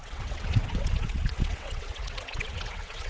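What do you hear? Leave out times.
Small shallow mountain stream trickling over rocks, with an uneven low rumble of wind on the microphone.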